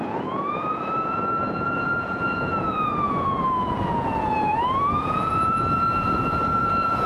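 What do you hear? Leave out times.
California Highway Patrol car's older-style siren on a slow wail. Each cycle rises quickly, holds high.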